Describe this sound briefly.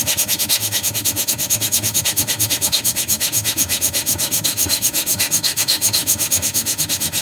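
Hand file scraping back and forth across the rusty frame of an old G-clamp held in a vise, cutting it down to bright metal. After a short quiet start comes a fast, unbroken run of strokes.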